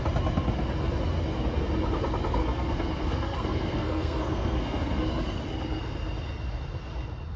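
Virginia Railway Express commuter train's bilevel passenger cars rolling past: a steady rush of wheel and rail noise with a few thin steady high tones in it. It fades over the last couple of seconds as the end of the train goes by.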